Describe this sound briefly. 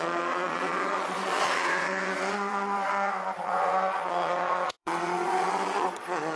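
Rally car engine revving hard through a corner, its pitch rising and falling with throttle lifts and gear changes.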